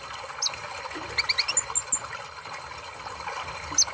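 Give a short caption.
Van Hasselt's sunbird (kolibri ninja) calling: scattered very high, thin chirps and quick falling notes.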